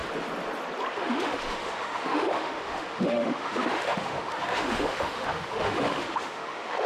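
Shallow, clear creek flowing steadily over rocks, with short, faint, irregular sounds coming and going over the running water.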